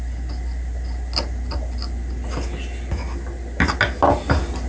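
Light handling noise from a super glue bottle and a bamboo chopstick cord reel being worked on a board: a few faint ticks, then a quick run of sharp clicks and taps about four seconds in, over a low steady hum.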